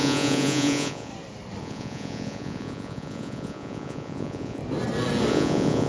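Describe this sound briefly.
Motoball motorcycles revving as the riders manoeuvre for the ball.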